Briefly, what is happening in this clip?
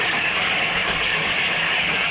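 Reading & Northern 425, a Baldwin steam locomotive, passing at close range with its train: a steady, loud rushing noise.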